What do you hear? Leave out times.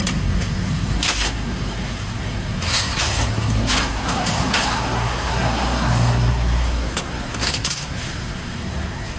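Sharp metallic clicks and scrapes of a pick or small tool working at the front oil seal of a diesel injection pump, scattered irregularly throughout, over a steady low drone.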